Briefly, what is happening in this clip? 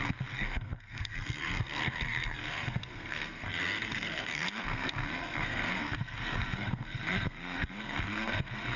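MX2 motocross bike engine racing at full throttle, its pitch rising and falling as it revs through the gears, with a few brief drops where the throttle is chopped. It is heard through a helmet-mounted camera.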